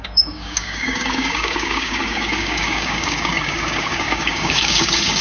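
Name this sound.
sink faucet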